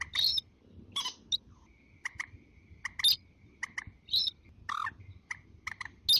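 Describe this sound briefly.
Bird-lure recording of rail and moorhen calls.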